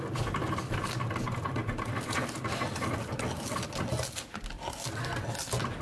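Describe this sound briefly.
Small handling sounds of stickers being peeled off a Cricut cutting mat and lifted with a thin metal spatula: irregular light clicks, scrapes and sticky peeling sounds, over a steady low hum.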